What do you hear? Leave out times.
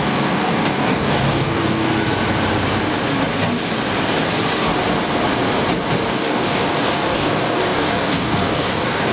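Diesel train running along the track, heard from inside its driver's cab: the engine runs under power over the steady rumble of wheels on the rails.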